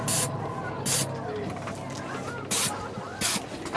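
Short sharp hisses of air, four of them spaced about a second apart, from a haunted-house air-blast scare effect.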